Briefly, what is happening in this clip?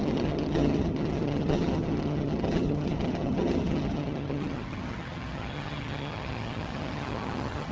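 Large temple drum beaten with a wooden stick: two single heavy strikes that ring out and die away.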